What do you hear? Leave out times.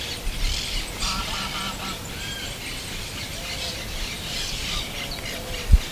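Several birds calling: short, repeated low honking calls mixed with steady high chirping.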